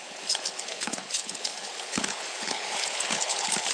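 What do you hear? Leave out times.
Keys and small metal objects jingling, with sharp clicks and knocks at uneven intervals.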